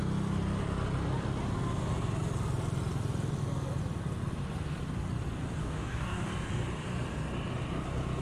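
Steady road traffic noise from small motorcycles running close by, dense and low-pitched, easing slightly in the second half.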